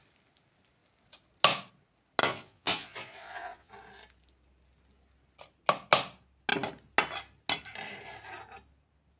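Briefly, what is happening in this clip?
Onion slices frying in oil in an aluminium pan, sizzling steadily with sharp clicks of a spoon stirring.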